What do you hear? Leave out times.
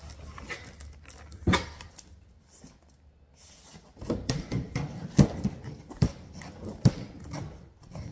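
A cloth rubbing over a plastic tail light lens as it is wiped dry of water, with scattered clicks and knocks from handling the lens.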